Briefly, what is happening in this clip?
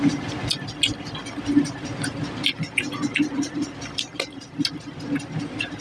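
Close-up chewing of fish curry and rice, with irregular wet mouth clicks and smacks, over a steady low hum.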